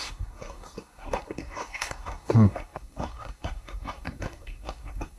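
Close-miked crunching and chewing of cheese-fry pizza, with many small crackling bites throughout. A brief hum from the eater comes about halfway through and is the loudest moment.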